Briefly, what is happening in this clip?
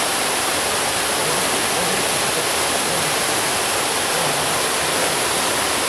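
Small waterfall pouring into a rock pool: a steady, even rush of falling water that does not change.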